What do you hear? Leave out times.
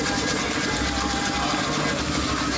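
Steam traction engine running as it drives along, with a quick, even beat over a low rumble.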